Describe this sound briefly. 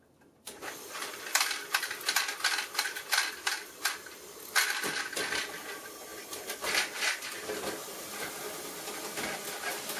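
Motorised Lego train wagons and Technic mechanisms running on plastic Lego track through a double-crossover switch.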